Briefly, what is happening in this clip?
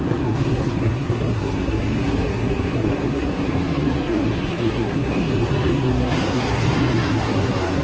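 Steady city road traffic: a continuous low rumble of passing cars and buses.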